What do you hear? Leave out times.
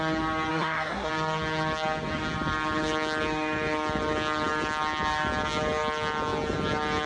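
Propeller-driven aerobatic biplane flying overhead, its piston engine running with a steady, buzzing note that drifts up and down in pitch as it manoeuvres.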